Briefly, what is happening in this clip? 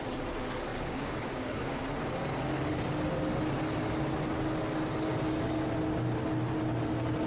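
Volvo B12M bi-articulated city bus heard from on board: the engine and drivetrain running under road noise as it drives.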